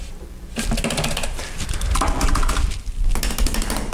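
A rapid series of light clicks and knocks from handling, thickest in the second half, over low dull thuds.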